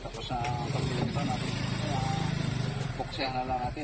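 A man's voice over a small engine running steadily, its low buzz strongest in the middle of the clip.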